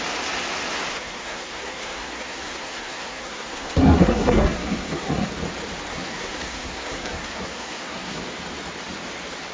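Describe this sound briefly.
Heavy rain falling steadily in a thunderstorm, with two rolls of thunder.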